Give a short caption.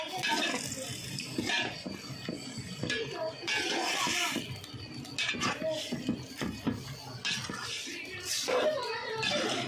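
A metal spoon repeatedly scraping and clinking against an aluminium cooking pot as food in gravy is stirred. Voices are heard in between.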